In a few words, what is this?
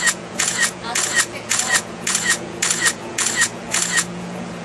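camera shutter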